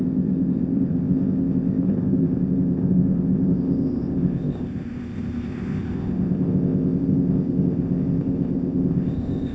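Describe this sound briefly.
Wind rushing over the microphone at cruising speed, over the steady hum of a Triumph Tiger 800 XC's three-cylinder engine.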